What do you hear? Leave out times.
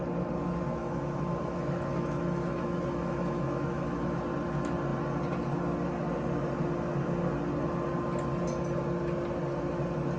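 A workshop machine's motor running steadily, a constant drone with a fixed-pitch hum that does not rise or fall.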